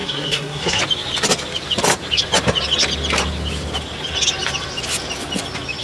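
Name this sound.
wood handling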